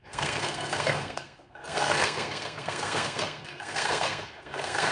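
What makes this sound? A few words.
impact wrench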